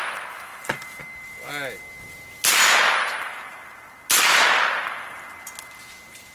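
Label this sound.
carbine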